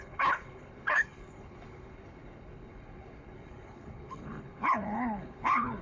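Injured dog yelping and crying in pain as its open leg wound is treated: a loud cry at the start, two short sharp yelps in the next second and a half, then two more wavering cries near the end.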